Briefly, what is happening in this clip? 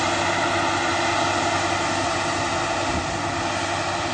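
Claas Lexion 660 combine harvester running while harvesting: a steady drone of engine and threshing machinery with a constant hum.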